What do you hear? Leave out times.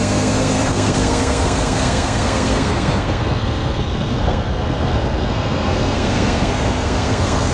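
ATV engine running hard, its pitch climbing and dropping again and again as the throttle is opened and eased, with a steady rushing wind-and-tyre noise underneath.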